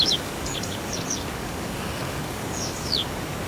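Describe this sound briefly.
A few short, high chirping calls of small birds.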